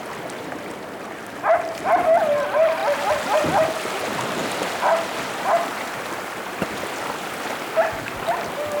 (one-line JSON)
{"title": "Oqaluffiup Aqq., Ilulissat, Groenland - sea dog man", "date": "2001-06-20 14:14:00", "description": "rec near the Zion Baptist church on the waterfront. you can hear the sound of water, dogs and a man minding his little boat", "latitude": "69.22", "longitude": "-51.11", "altitude": "3", "timezone": "America/Godthab"}